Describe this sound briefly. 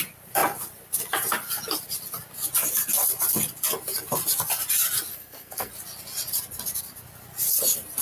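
Paper and an envelope being handled and slid across a craft mat: irregular rustles, scrapes and light clicks.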